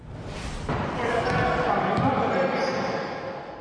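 Indoor basketball game: ball bouncing and players' voices echoing in a sports hall, with a laugh about two seconds in.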